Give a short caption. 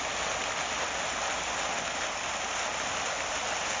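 Fountain jets splashing into a stone basin, a steady rushing spray of falling water.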